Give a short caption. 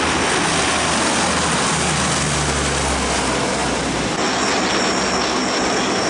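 Lockheed C-130 Hercules transports' four turboprop engines running at high power on take-off: a loud, steady drone, with the sound changing abruptly several times between clips.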